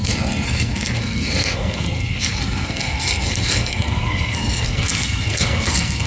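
Radio-controlled scale crawler truck driving over stones in a corrugated culvert. Scattered clicks and crunches from the tires, over a steady low hum, with a faint rising electric-motor whine as it comes out near the end.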